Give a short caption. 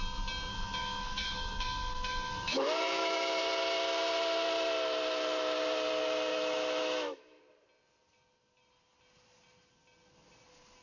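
Nickel Plate Road 765, a 2-8-4 Berkshire steam locomotive, runs past with a low rumble, hiss and regular ringing strokes.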